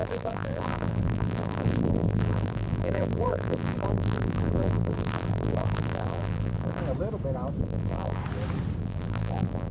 FWS Agent Alan Anderson explains the explosion which created this 50 foot crater in this landscape of munitions bunkers at the former Savanna Army Depot, which is slowly being decontaminated and turned into a wildlife refuge. University of Iowa graduate art students ans Sarah Kanouse in attendance with yours truly.